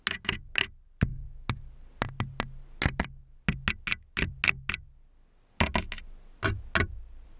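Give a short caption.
A juvenile gull pecking and knocking its beak against a GoPro camera housing: about two dozen sharp taps in irregular bursts right on the camera, with a short pause shortly before the last few.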